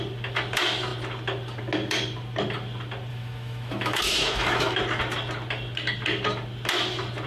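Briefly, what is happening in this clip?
A 1946 Wisconsin air-cooled engine being hand-cranked on a cold start, in repeated bursts of clanking with sharp knocks. It pops as it fires but does not catch, because the choke knocks off with each pop.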